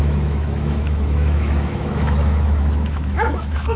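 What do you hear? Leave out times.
Dogs barking and yipping over and over.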